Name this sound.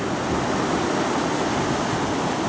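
ocean waves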